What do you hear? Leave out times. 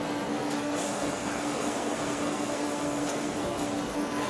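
Steady factory-floor machinery noise from automated engine machining lines, with a constant hum and a few faint ticks.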